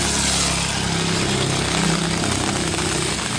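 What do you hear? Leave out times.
High-speed electric train running past at speed.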